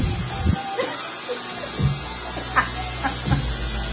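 Electric tattoo machine buzzing steadily.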